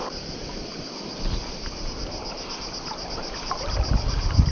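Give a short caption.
Insects chirring steadily in a high, evenly pulsing band over the rush of a river.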